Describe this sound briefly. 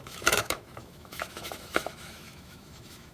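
A sheet of heavy photo paper being handled and turned over by hand: irregular bouts of rustling and crinkling with a few sharp clicks, separated by quieter pauses.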